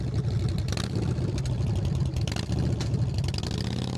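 Harley-Davidson Dyna's V-twin engine running loud as the motorcycle pulls away, with a low, rapidly pulsing exhaust note.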